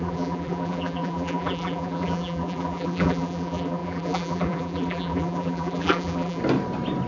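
Scattered small clicks and rattles of hands and a small tool working wires and connectors inside a plastic incubator, over a steady faint electrical hum.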